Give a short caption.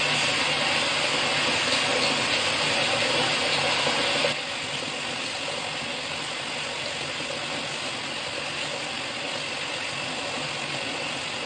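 Bath tap running steadily into a plastic washbasin.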